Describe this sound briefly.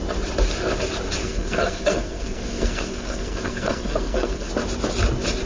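A folded cloth wetted with rubbing alcohol rubbed back and forth over the plastic base hood of a Bissell PowerForce Bagless vacuum, buffing out scratches.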